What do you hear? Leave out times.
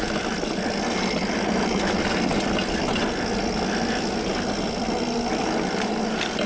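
2020 Specialized Fuse 27.5+ mountain bike ridden along a dirt trail: steady tyre and drivetrain noise with a constant low hum, the chain running through a broken rear derailleur that has been patched up to keep riding. Three hard knocks break through.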